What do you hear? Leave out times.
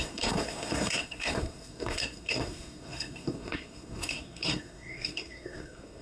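Footsteps crunching and snapping on dry twigs and forest litter.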